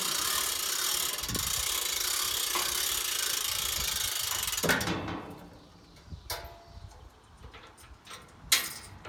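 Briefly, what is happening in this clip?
Hand-crank ratchet winch on a branch chipper's conveyor being wound.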